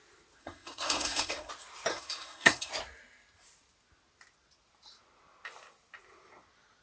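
Scuffing and clattering of someone clambering over rock in a low cave passage, with one sharp knock about two and a half seconds in, then a few faint clicks and scrapes.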